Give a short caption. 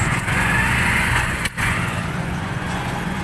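A small vehicle engine running steadily, with wind and road noise while riding along a street.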